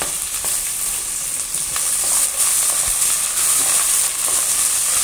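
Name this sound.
frying food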